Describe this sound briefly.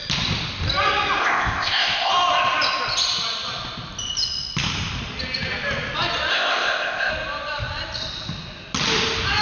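Indoor volleyball rally with players shouting calls.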